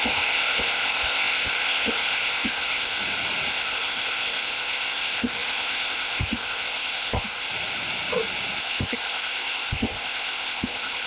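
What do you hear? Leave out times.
Steady hiss from a recording microphone, with about a dozen soft, irregular knocks scattered through it.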